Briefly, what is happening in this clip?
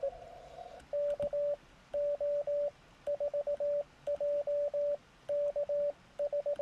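Morse code (CW) tones from a Recent RS-978 transceiver, keyed on and off in dots and dashes. Stretches of received CW sit faintly in a narrow band of receiver hiss.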